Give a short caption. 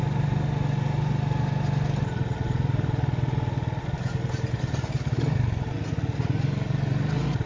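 Motorcycle engine running steadily while riding along a road, heard from on the bike.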